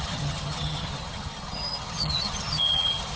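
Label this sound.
bird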